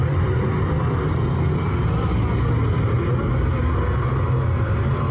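A pack of speedway saloon cars racing through a turn on a dirt oval, many engines running together in a loud, steady drone.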